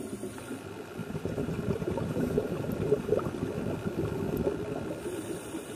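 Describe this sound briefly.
Scuba regulator breathing underwater.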